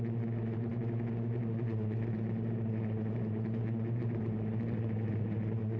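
Six 750Kv brushless motors spinning 10-inch APC propellers on a DJI F550-style hexacopter in flight, heard from a camera mounted on the craft: a loud, steady hum.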